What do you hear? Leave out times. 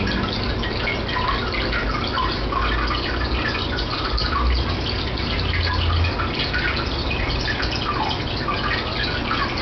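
Aquarium water steadily trickling and splashing, with many small irregular drips, over a low steady hum.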